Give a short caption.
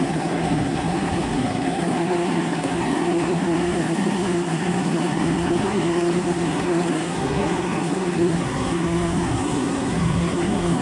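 Kubota tractor's diesel engine running steadily as the tractor drives its iron cage wheels through a flooded rice paddy.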